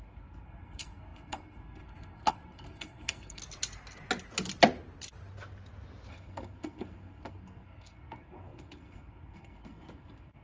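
Irregular metallic clicks and clinks of vice grips and hand tools against metal as locking pliers are worked onto a nut behind an alternator bolt. The clicks come thickest and loudest about halfway through, then thin out.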